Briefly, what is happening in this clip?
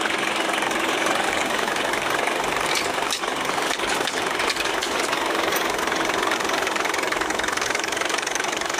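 1920 Case 22-40 cross-motor tractor's 10.5-litre four-cylinder kerosene engine running steadily under load, pulling a six-bottom plow through the soil.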